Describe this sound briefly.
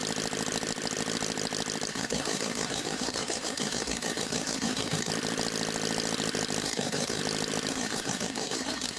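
L.C. Mason 'Mastiff' 24 cc four-cylinder, horizontally opposed four-stroke petrol model engine running steadily, its firing a fast, even stream of pulses.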